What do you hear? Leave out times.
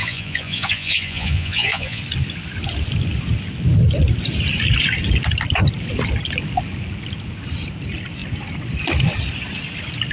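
Water splashing and trickling off a fishing net as it is hauled hand over hand out of the river into a small wooden boat, in irregular surges with a few light knocks, over a low rumble of wind on the microphone.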